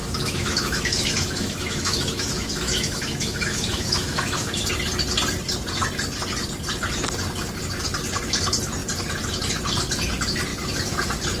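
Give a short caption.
Aquarium water trickling and splashing: a steady, dense patter of small drips over a faint low hum.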